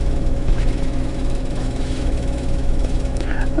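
Room tone: a steady low hum, with a faint click near the end.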